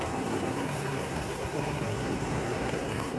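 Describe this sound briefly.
Self-shielded flux-core (gasless) welding arc burning on galvanized steel tubing: a steady, dense crackle and sizzle of the arc.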